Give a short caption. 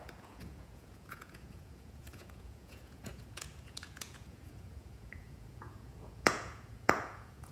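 Small plastic hand cream tubes being handled and squeezed onto slime in a glass dish: scattered short clicks, taps and squelchy squirts with quiet stretches between them.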